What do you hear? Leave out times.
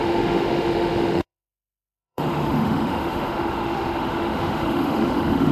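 Steady drone of a boat's engine with a constant hum.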